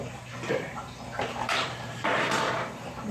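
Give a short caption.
Plastic clicks and rattling as the body shell of a Feiyue FY-10 RC truck is handled and lifted off its chassis.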